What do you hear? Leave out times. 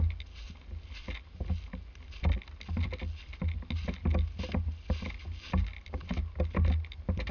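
Footsteps crunching through dry grass and leaf litter, with the rustle of clothing and gear and a low rumble of a body-worn camera being jostled.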